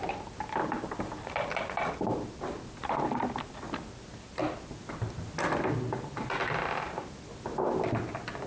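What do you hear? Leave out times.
Backgammon checkers clacking as they are moved on the board, with dice shaken and thrown onto the board: a series of sharp clicks and short rattles.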